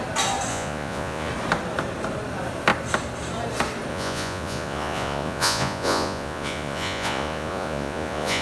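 Scattered clicks and crinkles of plastic-gloved hands handling and folding samosa pastry sheets and the steel filling bowl, over a steady background hum.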